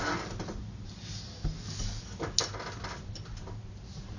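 Colored pencils being handled and picked out: short scratchy rustles and light knocks, with one sharp click about two and a half seconds in.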